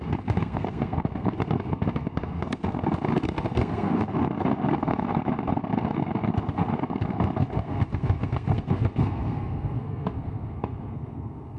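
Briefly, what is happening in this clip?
Dense fireworks barrage.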